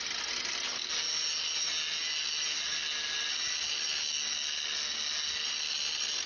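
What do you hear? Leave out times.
Angle grinder with a grinding disc running against steel, grinding down a hump on a baler's plunger rail, which the owner takes to be where the stuck plunger has been catching.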